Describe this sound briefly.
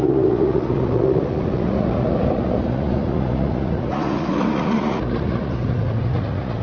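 A line of Ford Mustangs driving past in a slow cruise.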